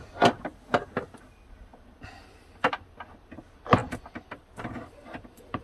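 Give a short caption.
Scattered clicks, knocks and rustles of battery cable, terminals and hand tools being handled.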